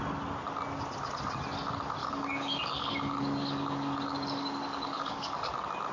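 Wood duck ducklings and hen dabbling for seeds at the water's surface, their bills making repeated runs of soft, rapid clicking, with a few high chirps about two and a half seconds in. A low steady hum sits underneath from about one and a half to five seconds in.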